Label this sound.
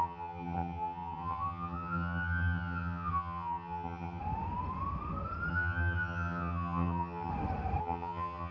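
siren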